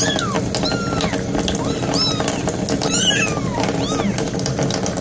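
Young kittens mewing: about six short, high mews, each rising and then falling in pitch, roughly one a second, with light clicks between them.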